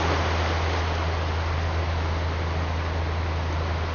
福德古井, Huxi Township - the Waves
At the beach, sound of the Waves, Distant fishing vessels
Zoom H2n MS+XY